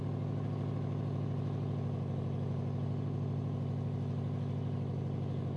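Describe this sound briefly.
A 1971 Pontiac 455 V8 with a two-barrel carburettor and points ignition idling steadily through its single exhaust as it warms up after a cold start.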